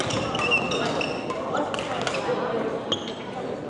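Badminton rally in a gymnasium: a few sharp racket strikes on the shuttlecock and short high squeaks from court shoes on the floor, over the murmur of the hall.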